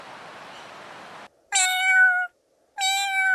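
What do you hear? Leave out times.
Crows give four short caws over a steady hiss.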